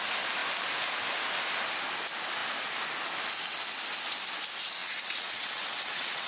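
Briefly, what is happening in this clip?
Steady rain falling, an even hiss of drops.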